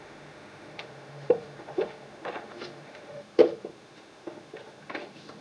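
Plastic cup scooping water out of a glass aquarium during a water change: irregular knocks and clinks of the cup against the glass with splashing water, the loudest knock a little under three and a half seconds in. A faint steady low hum runs underneath.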